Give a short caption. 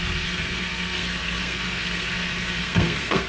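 Shrimp sizzling steadily in a frying pan over a gas flame, with a few sharp clicks and knocks cutting in.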